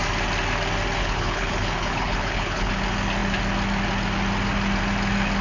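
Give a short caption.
Dump truck's diesel engine running steadily while its hydraulic hoist tips the loaded bed.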